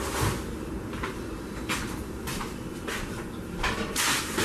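A few faint knocks and rustles of household things being handled in a kitchen, spaced out, with the loudest ones about four seconds in.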